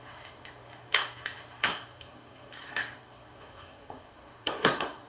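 A long-nosed utility lighter clicking a few times as it lights the wick of an alcohol lamp, the sharp clicks about a second apart. A close pair of light knocks follows near the end.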